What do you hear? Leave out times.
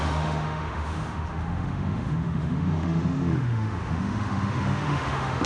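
Several cars driving past one after another, their engines rising and falling in pitch as they accelerate and ease off, with road noise swelling at each pass.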